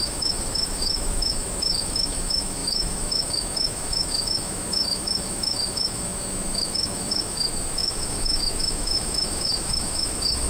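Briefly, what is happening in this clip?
Crickets chirping faintly at night.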